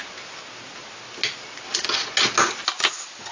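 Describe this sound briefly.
Light metallic clicks and scrapes of small parts: an airsoft hop-up chamber on a brass inner barrel being worked apart with a small flathead screwdriver.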